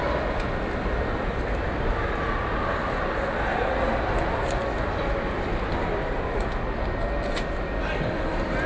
Hauptbahnhof, Munich 德國 - Walking in the station
Walking in the Central Station at night, Walking in the station hall
Munich, Germany, 11 May, ~00:00